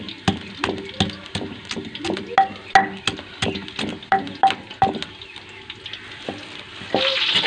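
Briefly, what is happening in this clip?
Wooden pestle pounding chopped garlic in a stone mortar.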